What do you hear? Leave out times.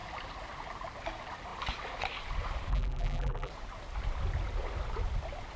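Water trickling and splashing along the hull of a sailing catamaran moving slowly under sail with no engine running.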